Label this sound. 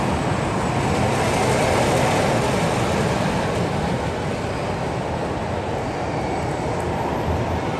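amusement park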